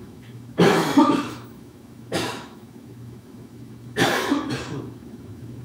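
A woman coughing in three bouts, the first about half a second in and the loudest.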